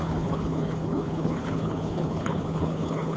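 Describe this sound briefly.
Steady low hum of an electric bow-mount trolling motor, with water lapping and sloshing against the boat's hull in choppy water.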